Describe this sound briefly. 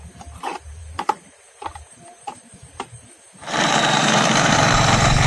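Hard plastic toy cars clicking and knocking against each other as they are handled.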